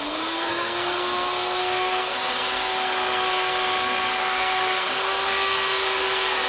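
Electric plunge router with a bearing-tipped flush-trim bit starting up, its pitch rising for about a second as the motor comes up to speed. It then runs steadily while routing out a mortise in a hard maple leg.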